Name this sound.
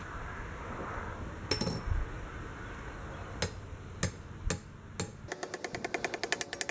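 hammer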